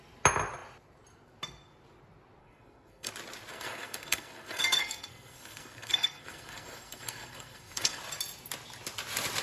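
A ceramic bowl set down with a sharp clack about half a second in, then a lighter clink. From about three seconds in, chocolate granola clusters poured from a plastic cereal bag into a bowl of yogurt and fruit: the bag crinkling and the crunchy clusters rattling as they fall.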